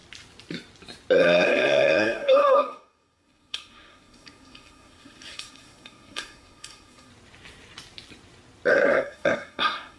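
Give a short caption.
Close-miked chewing of crispy fried chicken wings, with many small wet clicks and crunches.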